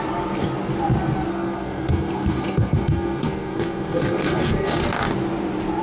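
Large kitchen knife cutting through a raw spaghetti squash: a sharp click, then scattered clicks, knocks and crunches as the blade works through the hard rind, with a louder crunch near the end.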